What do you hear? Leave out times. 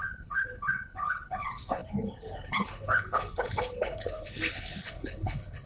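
Pitbull puppy whimpering in short, high squeaks.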